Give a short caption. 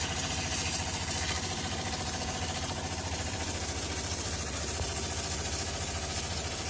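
Water from a RinseKit Pro spray nozzle on its center-spray setting, spraying steadily onto an iced-up evaporator coil to melt the ice: an even, continuous hiss with a low steady hum underneath.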